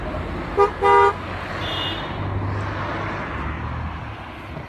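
A vehicle horn gives two quick toots about a second in, a very short one then a slightly longer one, over the steady low rumble of passing road traffic.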